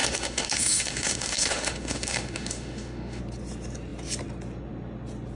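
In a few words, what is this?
foil wrapper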